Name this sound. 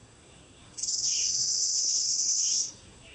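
birds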